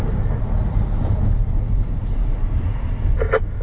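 Steady low road and engine rumble heard inside the cabin of a vehicle driving at freeway speed. A brief, sharp, higher sound cuts in about three and a half seconds in.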